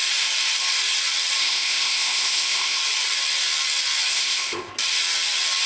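BMX rear hub freewheeling as the wheel spins, its pawls clicking so fast they run together into a loud, continuous high-pitched ratcheting buzz. The buzz breaks off briefly about four and a half seconds in, then starts again.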